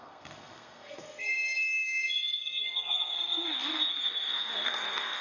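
Referee's whistles giving long final blasts to end a futsal match: a steady shrill whistle starts about one and a half seconds in, a second, higher one joins a second later and holds to the end, over chatter and noise in the sports hall.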